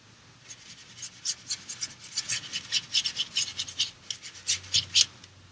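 Paintbrush bristles scrubbed in a dry watercolour pan to load paint: a faint run of quick scratchy strokes, several a second, from about half a second in until about five seconds in.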